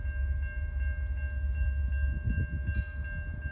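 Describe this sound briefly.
Grade-crossing warning bell ringing with evenly repeated strokes over a low rumble.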